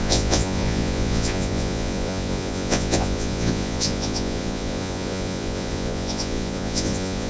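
A few faint, scattered keystrokes on a computer keyboard: short sharp clicks, singly or in pairs, spaced a second or more apart.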